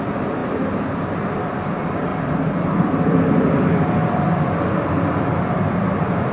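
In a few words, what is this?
jet aircraft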